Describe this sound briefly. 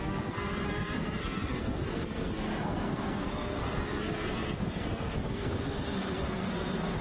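TM R1 125cc two-stroke engine of a KZ2 gearbox kart, heard onboard.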